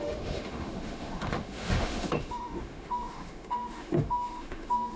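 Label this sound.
car chime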